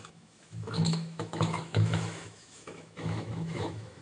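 Bench handling noise: a few clicks, knocks and rubbing as a switching power supply's circuit board and tools are moved about on a rubber work mat, in two short spells.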